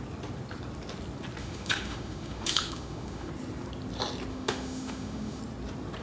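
Close-miked chewing of biryani rice and chicken, with several sharp wet mouth smacks.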